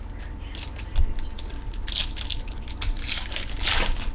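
Foil wrapper of a trading card pack crinkling and tearing as it is handled and opened, a rapid run of crackles with a knock about a second in.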